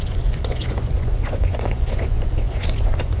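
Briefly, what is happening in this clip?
Close-miked chewing of a mouthful of nasi padang rice eaten by hand, with many short mouth clicks scattered throughout, over a steady low rumble.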